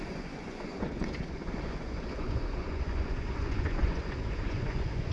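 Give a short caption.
Wind buffeting the microphone as a mountain bike rolls down a rocky trail.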